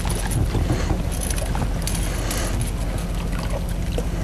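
Steady low wind rumble on the microphone, with a few faint small clicks over it.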